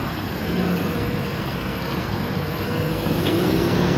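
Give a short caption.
Borum Master thermoplastic line marking machine running as it lays a road line.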